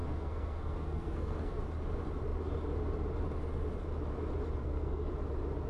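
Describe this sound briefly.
1999 Suzuki Hayabusa's inline-four engine running at a steady cruise, heard through a helmet-mounted camera mic along with wind rush. The level stays even, with no clear revving or gear changes.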